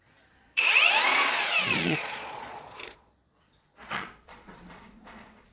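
Brushless motor head of a Molar CGT20750 cordless grass trimmer, run with no blade fitted on its 20 V battery. About a second in it starts with a sudden whine as it spins up, then winds down over the next two seconds.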